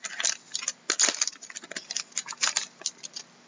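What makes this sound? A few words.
foil wrapper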